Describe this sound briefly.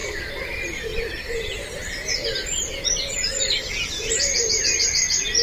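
Birds chirping.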